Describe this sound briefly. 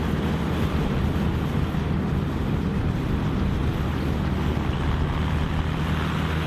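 Volvo BM ST257 combine harvester running while threshing barley: a steady low machine hum under the noise of the threshing works.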